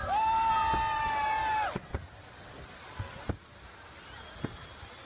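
Several people shouting together in one long cheer for about two seconds, right after a fireworks salvo. Then a few sharp, scattered fireworks pops over a steady rush of fountain water.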